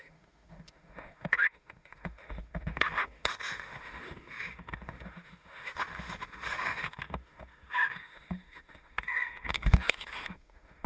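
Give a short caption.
Wind gusting over the microphone of a harness-mounted camera, with rustling and knocks from the paragliding harness, buckles and lines being handled, in irregular bursts.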